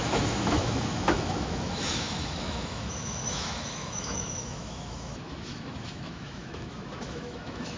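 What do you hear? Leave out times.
Ex-Tokyu 8500 series electric train running in over the tracks, its wheels clicking over rail joints.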